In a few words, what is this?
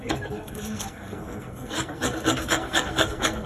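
scissors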